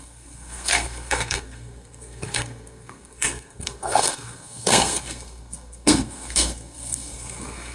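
A string of sharp clicks and taps from handling plastic medical supplies, a syringe among them, on a sterile drape, with soft rustling in between.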